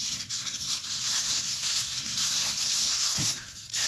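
Thin plastic bag rustling and crinkling as fingers work at its knot, with a brief lull near the end.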